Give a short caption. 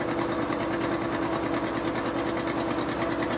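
An engine running steadily with a fast, even pulse.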